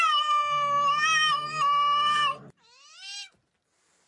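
Domestic cat yowling at another cat: one long, drawn-out yowl at a steady pitch that cuts off about two and a half seconds in, followed half a second later by a shorter rising-and-falling call.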